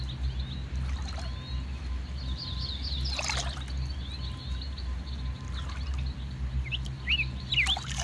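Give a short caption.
Birds chirping repeatedly.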